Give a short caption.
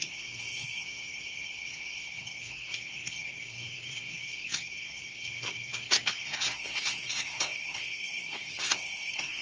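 Steady night chorus of crickets, with scattered clicks, light knocks and scrapes as a folding metal Firebox stove is handled and unfolded on the ground.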